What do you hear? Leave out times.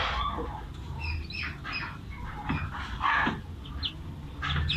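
Two-day-old ducklings peeping over and over, with many short, high, falling peeps and a few louder, harsher calls.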